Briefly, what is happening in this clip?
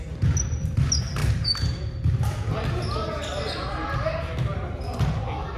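Indoor volleyball being played on a hardwood gym court: sharp slaps of the ball being hit and thuds as it bounces, repeated through the rallies, with players' indistinct voices calling out, all echoing in the large hall.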